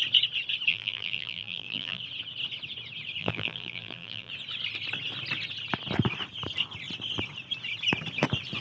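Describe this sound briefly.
A large flock of month-old country chicks peeping continuously in a dense, overlapping chorus, with a few sharp taps scattered through it.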